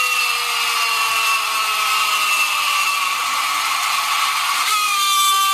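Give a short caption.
A broadcast commentator's long, held goal shout ("goool") over stadium crowd noise, its pitch slowly falling.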